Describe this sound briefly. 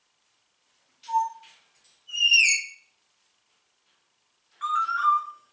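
Congo African grey parrot whistling.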